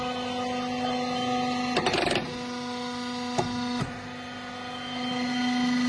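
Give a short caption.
Steady hum of a workshop press's motor while it fits a handle into a sledgehammer head.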